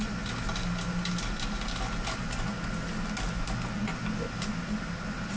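Scattered light clicks and ticks of small screws and parts being handled on a monitor's metal chassis and circuit board, over a steady low hum.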